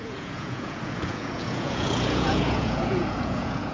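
Street ambience: a vehicle's low engine rumble swells to a peak about halfway through and then eases, with voices in the background.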